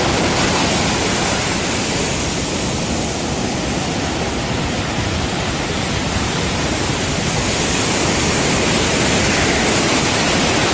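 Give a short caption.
Ocean surf breaking and washing up a beach.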